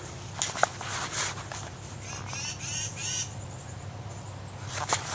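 Birds chirping and singing in series of short, high, arched notes. There is a sharp knock about half a second in and more clicks near the end from the camera being handled against the fabric of a ground blind.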